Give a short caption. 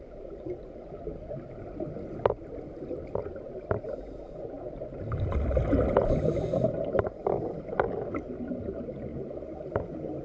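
Underwater: a scuba diver's exhaled bubbles from the regulator rumbling and gurgling in surges.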